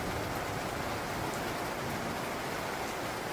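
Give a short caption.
A faint, steady chorus of frogs.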